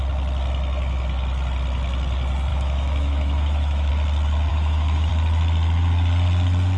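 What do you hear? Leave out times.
John Deere tractor engine running hard under heavy load, hauling a fully loaded lime spreader up a steep slope: a steady, loud low drone.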